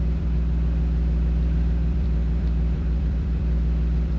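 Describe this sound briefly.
2003 Mazda6s 3.0-litre V6 idling steadily through an aftermarket exhaust: MSDS shorty headers, Y-pipe and mid-pipe with a Vibrant high-flow metal-core catalytic converter, heard at the tailpipe.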